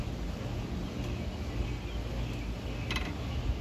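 Outdoor background noise: a steady low rumble with a faint hiss above it, and one brief click about three seconds in.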